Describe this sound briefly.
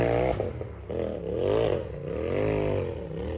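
Off-road race buggy's engine revving hard, its pitch sweeping up and down again and again.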